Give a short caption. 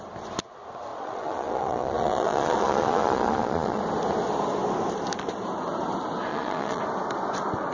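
Footsteps on a hiking trail, a quick irregular series of light crunches.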